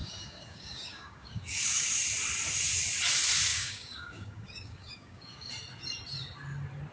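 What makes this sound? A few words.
birds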